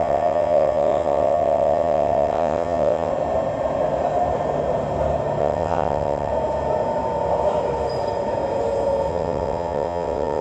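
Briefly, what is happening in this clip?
Kawasaki C151 MRT train heard from inside the car: a steady running rumble with a traction motor whine that slowly falls in pitch as the train slows.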